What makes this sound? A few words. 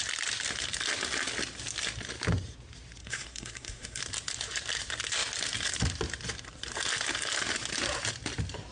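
card pack wrapper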